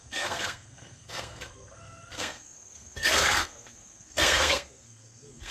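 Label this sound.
shovel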